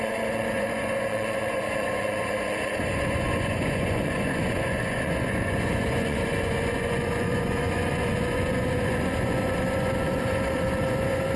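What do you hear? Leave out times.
Sport motorcycle engine running at speed, its pitch rising and falling gently as the throttle changes through the corners, over steady wind rush.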